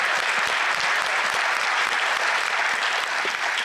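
Audience applauding: dense clapping that begins to fade near the end.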